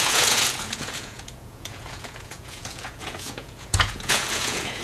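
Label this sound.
packaging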